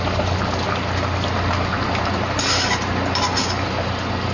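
Pot of soup simmering with a steady low bubbling, under a low steady hum. Around the middle come a few short wet splashes and rustles as handfuls of soaked royal fern drop into the broth.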